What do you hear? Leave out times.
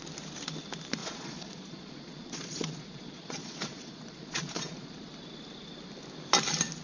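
Campfire coals being raked and poked with a tool to bury a foil-wrapped food packet: irregular scrapes, clinks and knocks of wood and embers, with the fire crackling.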